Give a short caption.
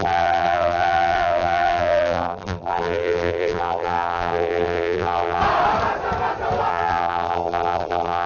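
A large group of men chanting loudly in unison, a short falling phrase repeated over and over with brief breaks between.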